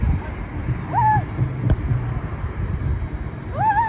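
Two short, high-pitched shouts from players far off across the field, one about a second in and one near the end, over a steady low outdoor rumble, with a single faint click in between.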